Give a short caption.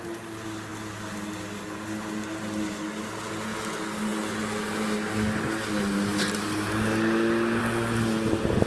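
Electric rotary lawnmower running steadily as it is pushed over grass: a steady motor hum whose pitch wavers slightly under load.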